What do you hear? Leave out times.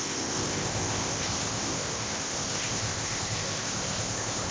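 Potato fries deep-frying in hot oil: a steady sizzle, with a low steady hum underneath.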